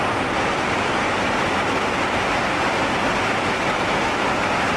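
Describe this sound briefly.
Steady, even hiss like rushing water or a fan, unchanging throughout, with no other sound standing out.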